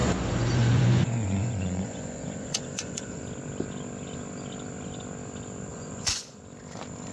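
A single sharp shot from a homemade fish-shooting gun, fired into a canal, about six seconds in. Two lighter clicks come about two and a half seconds in, over a faint steady outdoor background.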